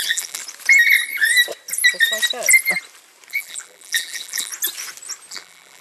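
A pack of African wild dogs squabbling over a small antelope kill, giving high-pitched chirping calls, with scuffling in the grass. The calls are densest and loudest in the first three seconds, then come fewer and fainter.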